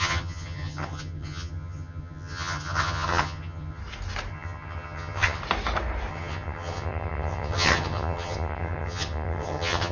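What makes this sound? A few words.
book pages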